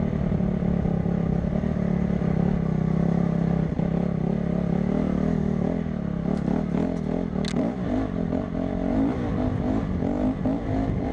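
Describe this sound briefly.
Honda CRF250 dirt bike engine running under load while riding, its revs rising and falling again and again as the rider opens and eases the throttle.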